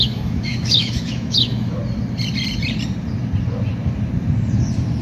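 A small bird chirping: short, sharp, falling chirps, three spaced about two-thirds of a second apart, then a quick run of chirps near the middle, over a steady low background hum.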